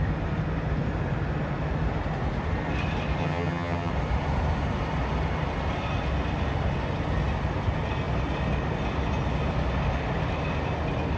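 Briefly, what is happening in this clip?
Steady low rumble of heavy diesel logging machinery and trucks working across a log sort yard, heard from a distance as one unbroken drone.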